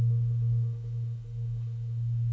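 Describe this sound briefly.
Concert marimba sustaining a single low note, played softly with yarn mallets. The note swells and ebbs several times.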